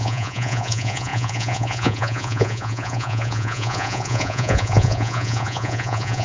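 Thin sheet of water running and trickling across a Miller table's green deck, over a steady low hum.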